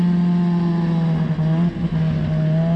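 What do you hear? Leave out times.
Polaris 600 Switchback snowmobile's two-stroke engine running under way, its pitch wavering up and down.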